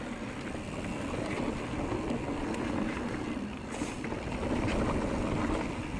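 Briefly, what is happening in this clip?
Wind buffeting the microphone over the rumble of a mountain bike's tyres running down a dirt trail.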